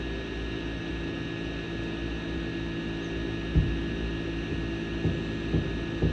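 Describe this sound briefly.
Camera drone's motors and propellers humming steadily in flight, a constant drone with several high steady tones over a lower hum.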